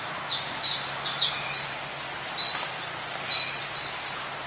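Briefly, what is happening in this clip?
Forest ambience: a steady high insect drone.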